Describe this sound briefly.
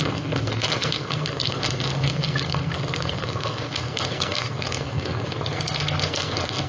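Thick tomato stew bubbling and sizzling in an aluminium pot on the stove, with dense crackling and popping.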